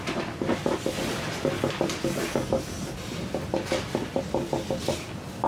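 Pencils writing on paper at desks: faint, quick scratches and taps, several a second, in short runs with a brief pause a little past the middle.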